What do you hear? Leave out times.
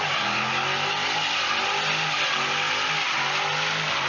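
Ford Mustang GT convertible's V8 held at high revs through a burnout, its rear tyres spinning and squealing on the asphalt.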